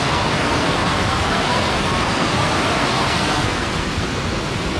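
Mountain stream cascading over rocks, a steady rush of white water.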